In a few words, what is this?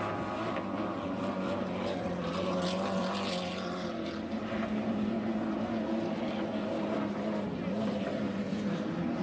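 hydroplane engine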